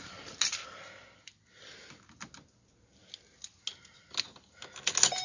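Keys jangling and clicking as the ignition key is handled at the steering column. Near the end, the van's dashboard warning chime starts dinging in short, even repeats.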